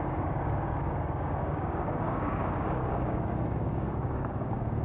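Motorcycle engine running steadily while riding, with a continuous rush of wind and road noise that swells slightly around the middle.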